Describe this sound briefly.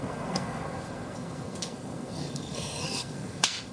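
Sharp metallic clicks and taps from handling the aluminium weight mould and locking pliers while pouring molten lead from the melting pot, scattered over a steady low background hum.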